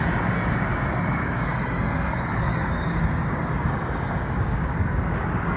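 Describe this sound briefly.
BNSF diesel locomotive running steadily as it moves a cut of railcars through the yard, a constant low engine hum under general rumble.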